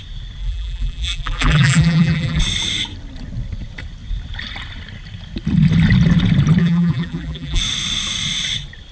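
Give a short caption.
Scuba diver breathing underwater through a regulator: a short hissing inhale.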